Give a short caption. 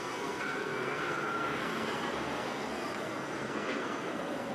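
KiHa 11 series diesel railcars moving slowly through the yard, with their diesel engines running and the wheels squealing on the curves.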